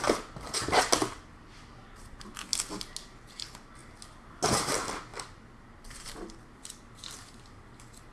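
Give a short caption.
Packaging being handled, crinkling and rustling in three bursts.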